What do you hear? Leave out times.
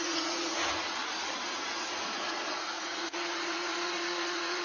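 Wet-dry vacuum motor running steadily with its hose sealed against a toilet's outlet, sucking on the clogged drain to pull up a lodged toothbrush.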